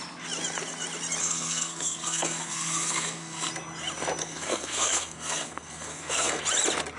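Axial SCX10 scale RC rock crawler working over rocks: its electric motor and geared drivetrain whirring and grinding, with tyres scrabbling on rock. Several louder rasps stand out, the loudest about six and a half seconds in.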